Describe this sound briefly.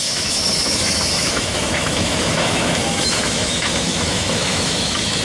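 Narrow-gauge steam locomotive shunting wagons: a loud steam hiss with rhythmic exhaust chuffs as it works.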